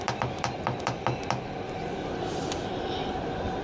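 A hotel room heating-and-cooling wall unit's control panel beeps with each rapid press of the temperature-down button, about nine short beeps in quick succession, lowering the setpoint from 90. The beeps stop about one and a half seconds in, leaving the unit's fan running steadily in heating mode.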